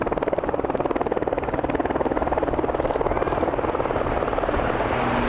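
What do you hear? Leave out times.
De Havilland Canada DHC-8 (Dash 8) twin turboprop flying past low over the field, with loud, steady propeller and turbine noise and a low propeller hum.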